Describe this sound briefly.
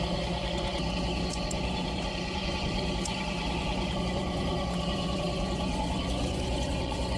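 Fishing boat's engine running steadily under way, a deep, even drone.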